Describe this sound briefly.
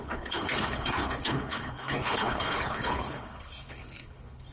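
Metal chain-link boar-fence gate being worked through by hand.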